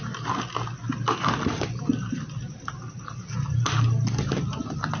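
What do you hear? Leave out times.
Thin strips of cut plastic bottle being handled and bent: irregular crinkles, taps and clicks, over a steady low hum.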